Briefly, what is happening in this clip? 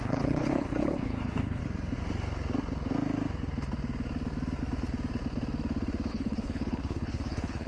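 Yamaha YZ450FX dirt bike's 450 cc single-cylinder four-stroke engine, heard while riding a trail, its note rising and falling with the throttle.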